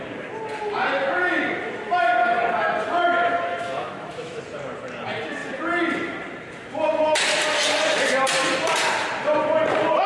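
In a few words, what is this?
sword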